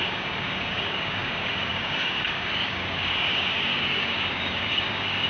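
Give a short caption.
A steady background drone with a low hum, in the manner of a running fan or motor.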